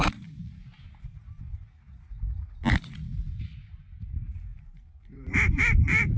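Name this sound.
shotgun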